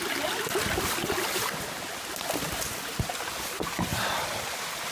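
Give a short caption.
Shallow creek trickling over rocks, a steady hiss of running water.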